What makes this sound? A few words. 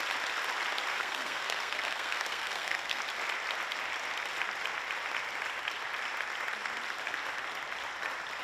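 audience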